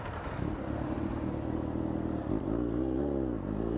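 Motorcycle engine heard from the rider's seat, running steadily and then revving up as the bike accelerates away, its pitch climbing near the end.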